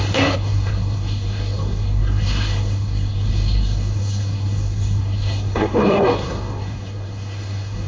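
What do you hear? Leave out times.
Kitchen work.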